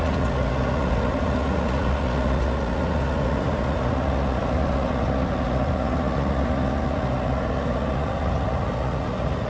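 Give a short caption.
John Deere 6403 tractor's diesel engine running steadily under load as it pulls a row-crop cultivator through a bean field.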